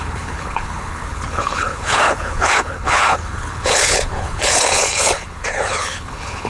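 A person slurping curry udon noodles and soup: several loud slurps in quick succession, starting about one and a half seconds in.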